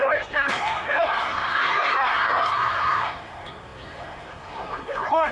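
Spectators shouting and cheering, many voices overlapping, loudest from about one to three and a half seconds in, then falling away to a quieter murmur. A single sharp click comes about half a second in.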